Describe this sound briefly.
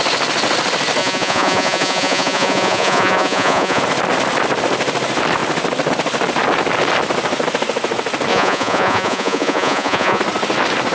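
Kamov Ka-32 twin-turbine helicopter with coaxial rotors lifting off and climbing away: a dense rotor wash with a rapid blade beat over a steady turbine whine. The rotor downwash buffets the microphone.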